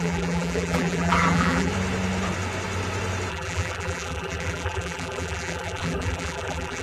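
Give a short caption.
Room tone: a low steady hum throughout.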